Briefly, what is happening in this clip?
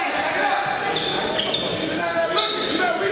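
Indoor basketball game: a ball bouncing on the hardwood court amid players' and onlookers' voices, echoing in a large gym.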